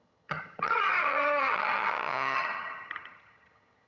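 A door latch clicks, then a wooden door's hinges give a long, loud wavering creak for about two seconds as the door swings open, fading out near the end.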